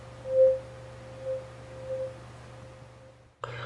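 A 524 Hz tuning fork sounding one steady pure tone at the mouth of a closed-end tube. The note swells loudly about half a second in and twice more, more weakly, as the air column in the tube comes into resonance, then fades away.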